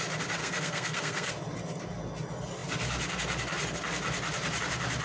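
Kitchen sponge scrubbing a small lathered metal stove burner part: a rapid, even, rhythmic scratching. It thins out about one and a half seconds in, then picks up again about a second and a half later.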